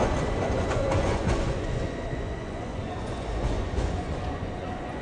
Sound effects > Vehicles
Tram screeching near Ekedal, Gothenburg, recorded with a Zoom H5.